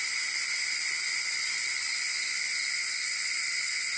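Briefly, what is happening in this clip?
Night insects calling in a steady chorus, a continuous high-pitched trilling with a fast pulse in its highest part.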